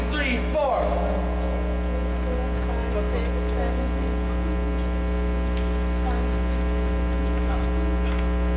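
Steady electrical mains hum from the sound system. Two short falling vocal swoops about a second apart at the start, and a single click near the end.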